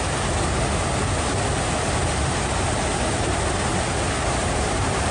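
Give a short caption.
Fountain water splashing into its basin: a steady, even rushing that does not change.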